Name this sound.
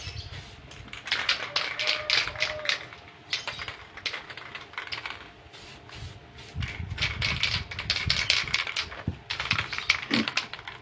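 spray can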